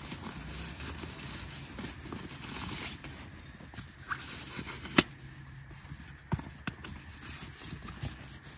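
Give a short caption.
Rustling of nylon camping gear, with a few footsteps on a pine-needle forest floor and a couple of sharp clicks.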